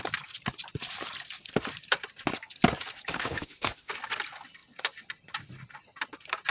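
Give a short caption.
Crabs being scrubbed by hand in a metal basin of water: splashing and many sharp knocks of shells against the basin.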